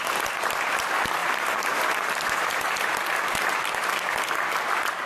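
Audience applauding, many hands clapping, easing off near the end.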